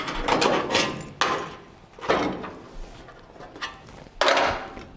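Sheet-metal roll pan being shifted against a truck's rear and clamped at the bottom: a series of irregular knocks and clanks of metal on metal.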